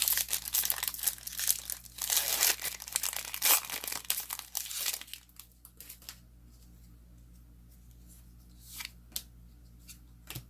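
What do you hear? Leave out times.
Foil wrapper of a Magic.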